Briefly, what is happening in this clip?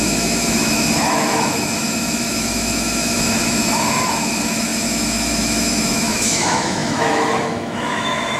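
CNC milling machine cutting an aluminium part under flood coolant: the spindle and cutter run with a steady mechanical noise and the hiss of coolant spray.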